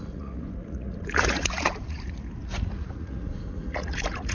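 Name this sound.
water splash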